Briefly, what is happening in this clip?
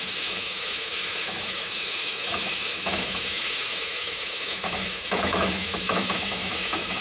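Diced carne seca (dried salted beef) sizzling steadily as it fries in olive oil with onion and garlic. A silicone spatula stirs it, with a few light scrapes against the pot.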